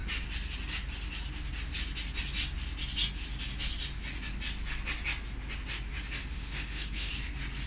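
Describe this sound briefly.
Charcoal stick scraping and rubbing across a canvas in repeated strokes.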